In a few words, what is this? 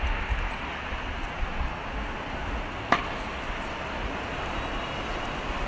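vehicle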